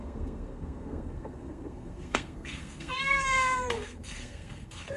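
Domestic cat meowing: one drawn-out meow lasting about a second, with a second meow starting near the end. A brief click comes just before the first meow.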